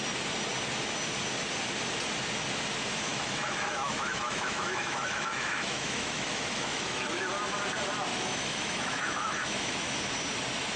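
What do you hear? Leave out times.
Steady rushing cockpit noise of an Airbus A319 on final approach: airflow and the jet engines at approach power. A few brief louder crackly bursts come late on.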